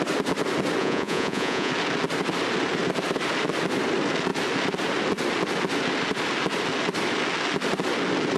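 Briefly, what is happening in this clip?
Professional aerial fireworks going off in a dense, continuous barrage of bangs and crackles.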